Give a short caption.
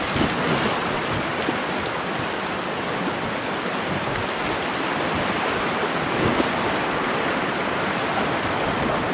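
Creek water rushing over shallow rocky rapids around a packraft, steady throughout, with occasional paddle splashes.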